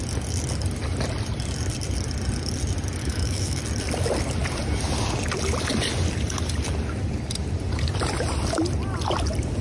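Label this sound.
fish splash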